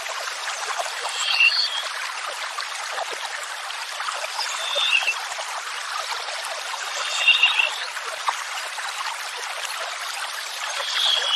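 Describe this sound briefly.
Steady rush of running water.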